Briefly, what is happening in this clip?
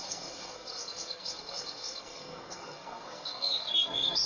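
Oriental magpie-robin singing loudly.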